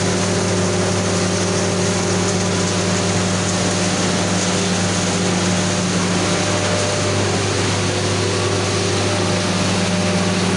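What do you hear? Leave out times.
Sawdust production line machinery running steadily: a constant low mechanical hum with a rushing hiss over it, with no change in speed or load.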